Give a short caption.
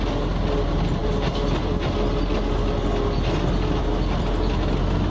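MTZ-80 tractor's four-cylinder diesel engine running steadily under the load of two loaded grain trailers, heard from inside the cab, with constant rattling and knocking of the cab and its fittings.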